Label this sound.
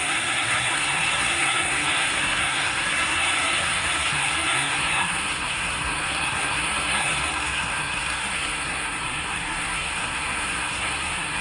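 aircraft engine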